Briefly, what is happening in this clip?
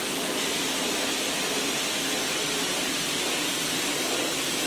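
High-pressure water jetter wand spraying into a metal channel drain, a loud steady hiss and rush of water blasting grease and grime off the channel. The spray starts abruptly as the trigger is pulled and holds steady.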